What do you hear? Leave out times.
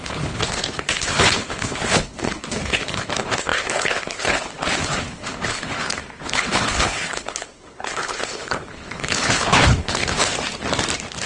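Thin clear plastic packaging crinkling and tearing as it is pulled off and handled, along with rustling paper.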